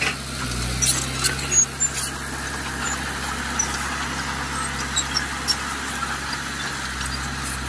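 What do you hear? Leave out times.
Bulldozer's heavy diesel engine running steadily, with occasional metallic clanks.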